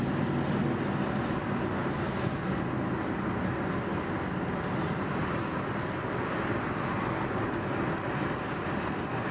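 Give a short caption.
Car driving in city traffic.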